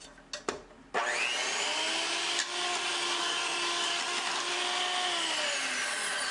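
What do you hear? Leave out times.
Electric hand mixer beating boiled sweet potatoes and their cooking water in a stainless steel pot, its motor running with a steady hum.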